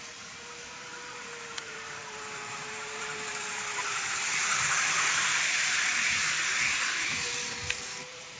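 N gauge model train, a 103 series, running past close by: the rolling rattle of its wheels on the track swells to a peak in the middle and fades near the end, over a steady motor hum.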